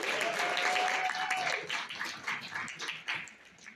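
Audience applauding the next speaker, dying away over the last second or so, with one long held call from someone in the crowd over the first couple of seconds.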